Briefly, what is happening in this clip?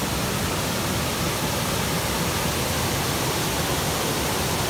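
Low, wide river waterfall pouring over a tufa barrier.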